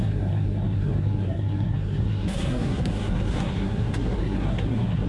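Fishing cutter's engine running with a steady low drone; about halfway through, a rushing noise joins it.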